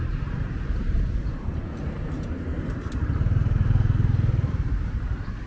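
Street traffic: a motor vehicle's engine passes close by, swelling to its loudest a little past the middle and then fading, over a steady low traffic rumble.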